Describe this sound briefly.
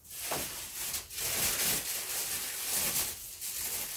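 Off-camera rummaging through stored shopping items: scattered knocks and clicks.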